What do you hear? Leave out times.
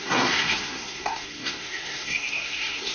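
Bathroom sink tap running while someone splashes water onto his face, with a couple of louder knocks.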